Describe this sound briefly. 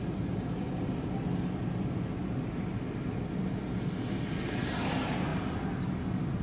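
Steady engine and road noise heard inside a small car's cabin as it drives along.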